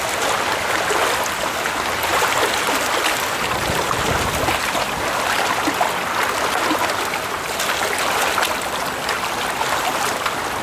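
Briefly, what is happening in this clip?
Steady rushing and lapping of river water, with a few faint brief clicks.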